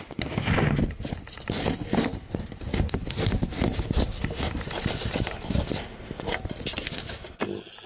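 Handling noise of a camera being set down and positioned: irregular knocks, clicks and rubbing against the microphone, quieting to a steady low hiss near the end.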